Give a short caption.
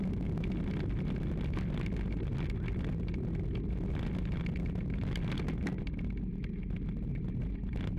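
Heavy, continuous rumble and rattling from a handlebar-mounted camera shaking as the bicycle rolls along the trail, with frequent small knocks from the uncushioned mount.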